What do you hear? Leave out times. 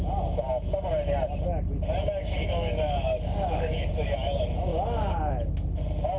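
A fishing boat's engine running steadily, a low drone, with indistinct voices over it.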